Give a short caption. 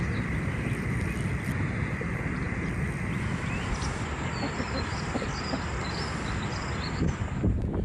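Rural outdoor ambience.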